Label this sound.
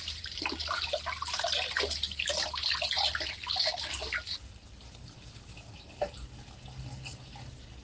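running water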